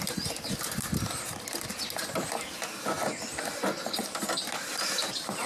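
Wires being handled and pulled through a motorcycle frame: irregular light clicks, taps and rustling as the cables rub and knock against the frame and parts.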